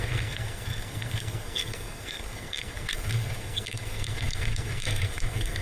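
Snowboard sliding through soft snow with a low rumble and hiss, and many small sharp clicks and rattles that grow busier from about three seconds in.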